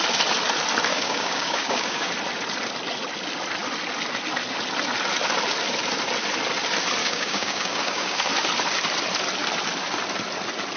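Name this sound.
running water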